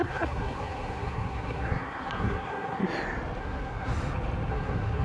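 Small commuter motorcycle's engine running steadily at low speed as it rides through shallow seawater, its tyres splashing water up.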